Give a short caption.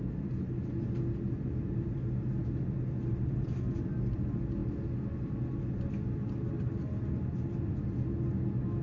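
Steady low rumble and hum inside the cabin of a Boeing 787-9 taxiing after landing, from the engines at idle and the rolling airframe, with a few faint ticks.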